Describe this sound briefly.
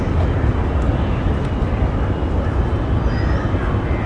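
Crows cawing a few times over a steady low outdoor rumble, with short high bird chirps now and then.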